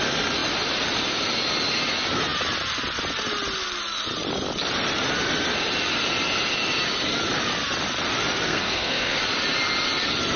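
DCA angle grinder in a bench stand cutting through a thin steel rod with a cut-off disc: a steady, harsh grinding noise, with the motor's whine dipping and rising as the disc bites into the rod.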